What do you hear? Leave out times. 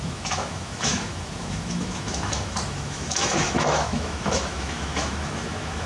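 Two kittens play-fighting on an upholstered armchair.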